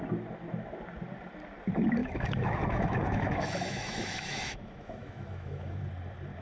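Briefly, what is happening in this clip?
A scuba diver breathing underwater through the regulator.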